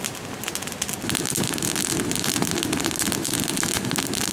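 Close, irregular rustling and crinkling with sharp crackles, sparse at first and growing dense about a second in.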